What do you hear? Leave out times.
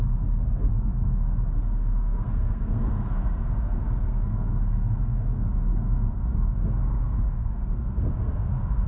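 Steady low rumble of engine and road noise inside a moving Audi A5 Cabriolet with a 2.0 TFSI turbocharged petrol engine, while its power soft top folds back.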